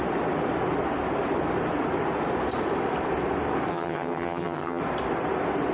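Steady rumbling background noise, with a few faint clinks of a spoon against a glass bowl as curry is poured over rice.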